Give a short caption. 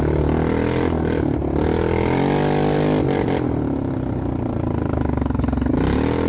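ATV engine running under varying throttle on a rough dirt trail.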